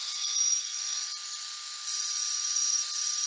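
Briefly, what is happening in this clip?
Vertical metal-cutting bandsaw running steadily and cutting through a piece of metal.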